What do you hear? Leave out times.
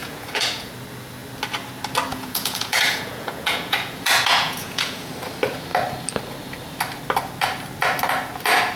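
Irregular, quiet clicks and taps of a small plastic device case being handled while its Phillips screws are unscrewed.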